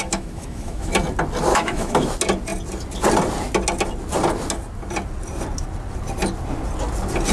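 Hand wrench working a transmission cooler line fitting under the car: a run of irregular metallic clicks and scrapes as the tool is worked back and forth.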